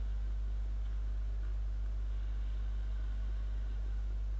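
Motorcycle engine running at a steady, unchanging pitch while riding, heard as an even low drone.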